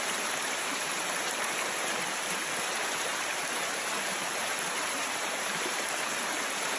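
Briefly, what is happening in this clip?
Shallow rocky river flowing over stones in small riffles: a steady rush of running water.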